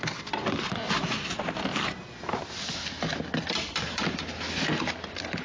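Insulation sheet being peeled off a car's inner door panel, pulling away from its sticky adhesive with irregular crackling and popping.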